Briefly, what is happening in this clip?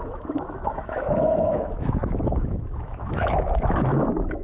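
Muffled underwater sound from a camera held below the surface: a churning low wash of moving water with irregular gurgles and bubbles.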